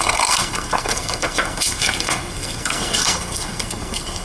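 Large scissors snipping through brown cardstock: several short, sharp cuts spread out, the loudest about three seconds in.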